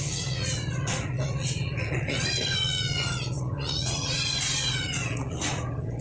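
Domestic cats meowing repeatedly, high-pitched calls with the longest about two and a half seconds in, calling for food at feeding time.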